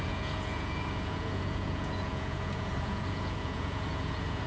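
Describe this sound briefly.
Boat motor running steadily: an even low hum with constant mechanical tones.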